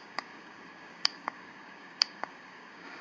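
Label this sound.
push button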